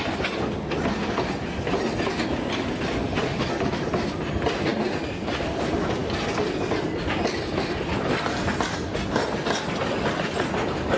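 Loaded curtain-sided metre-gauge freight wagons rolling past, their steel wheels clacking over rail joints above a steady rumble.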